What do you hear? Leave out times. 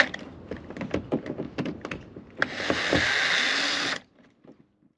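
Cordless drill/driver backing out screws.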